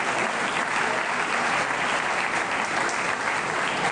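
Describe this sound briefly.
Audience applauding: a long, steady round of clapping that does not let up.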